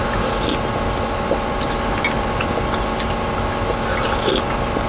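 A person eating Maultaschen in broth from a spoon: soft chewing and mouth sounds with a few small clicks and smacks, over a faint steady hum.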